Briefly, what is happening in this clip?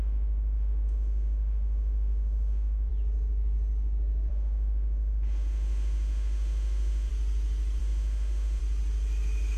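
A steady low hum.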